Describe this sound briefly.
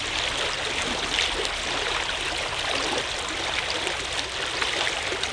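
A small shallow stream running over rocks, a steady, even rush of water.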